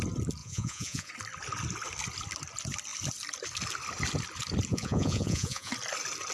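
Water splashing and lapping around a small wooden outrigger canoe as it is paddled on open sea, with wind rumbling on the microphone in irregular gusts.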